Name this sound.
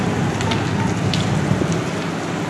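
rain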